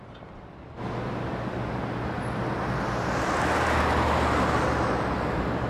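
Car passing on a city road: tyre and engine noise starts suddenly about a second in, swells to a peak and then cuts off sharply.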